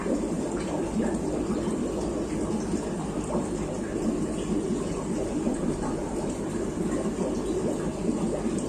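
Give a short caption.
Aquarium water circulation: a steady splashing and bubbling of water from the tank's filter and air line.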